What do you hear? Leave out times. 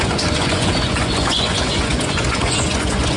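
Birds making short, scattered chirps over light dripping and patter of easing rain.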